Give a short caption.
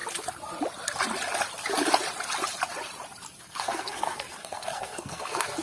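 Hands sloshing and splashing through shallow muddy water as they dig in the mud for catfish, in irregular bursts.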